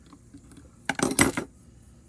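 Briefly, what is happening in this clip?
Small clicks and clatters of a toy train chassis and its wheels being handled and fitted by hand, with a few louder rattling knocks.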